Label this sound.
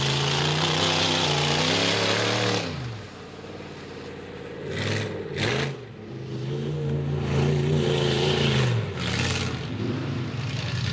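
truck engine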